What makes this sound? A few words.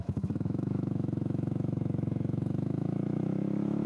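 motorcycle engine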